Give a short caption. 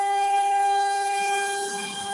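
OMNI 1325 CNC router's spindle running at speed with a steady high-pitched whine while the bit routes a pattern into a wooden board.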